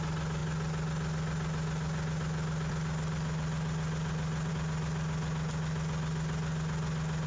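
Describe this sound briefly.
Massey Ferguson 135 tractor engine idling steadily.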